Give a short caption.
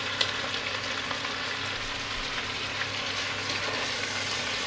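Beef pieces frying in oil with fried onions in a pot: a steady sizzle, with a few light clicks.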